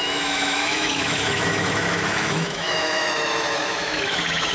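Cordless DeWalt drill with a 3/8-inch bit boring through a metal plate, the motor running steadily under load. It stops suddenly near the end.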